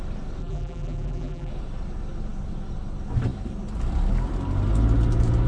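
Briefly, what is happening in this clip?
Car cabin noise: a quiet, steady engine idle while the car is stopped.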